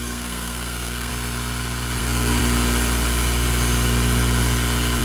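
Brushless AC blower motor, salvaged from a pool heater and used as a rotary spark gap motor, running steadily at low voltage with a mains hum and a hiss. It gets a little louder about two seconds in.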